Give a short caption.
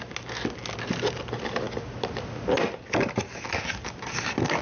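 A thin clear plastic packaging box and its card insert crinkling and crackling as they are handled and pried open by hand, with many irregular sharp clicks and rustles.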